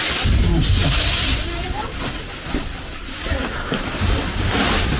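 Chopped straw fodder pouring from a sack into a wooden feed trough, with a dry rustling hiss in two bursts during the first second and a half and again near the end.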